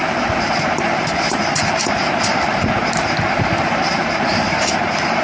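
Steady background hum with a few faint clicks and taps as a plastic glue bottle is squeezed and paper is handled.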